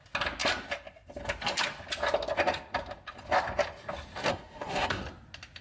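Irregular metallic clinks and clanks of hand tools and a steel New Edge Mustang rear lower control arm as the arm is worked out from under the car.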